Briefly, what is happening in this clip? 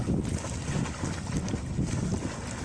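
Wind buffeting the microphone in irregular low gusts.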